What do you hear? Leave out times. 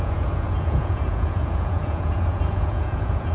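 A boat under way at speed: a steady low engine rumble mixed with the rush of water and wind.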